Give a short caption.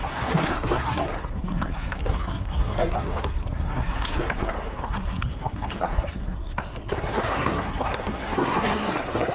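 Heavy wind buffeting the microphone.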